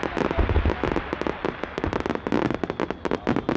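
Fireworks barrage: a rapid, dense run of sharp bangs and crackles, many per second, from many small shells bursting together.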